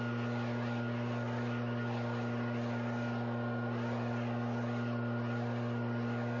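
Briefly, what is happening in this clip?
Leaf blower running steadily at constant speed, a steady engine tone under the rush of air from the nozzle as it blows debris off the lawn.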